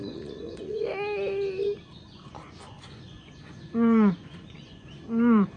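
A woman humming "mmm" with her mouth closed while she chews a chocolate wafer, a sound of enjoyment: one steady hum about a second in, then two short, loud hums falling in pitch near the middle and end. Wrapper rustling at the start.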